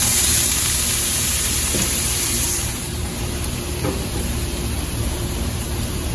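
Water poured onto a hot cast iron griddle hissing and sizzling as it flashes to steam. The hiss starts at once, stays strong for about three seconds, then dies down to a lower sizzle.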